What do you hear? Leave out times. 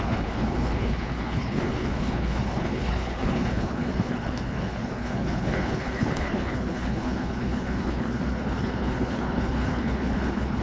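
Electric commuter train heard from inside the carriage.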